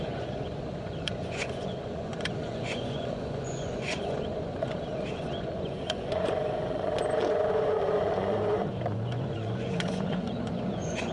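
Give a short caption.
City road traffic heard from a moving bicycle: a steady rumble of car engines and tyre and wind noise, with frequent short sharp clicks and rattles.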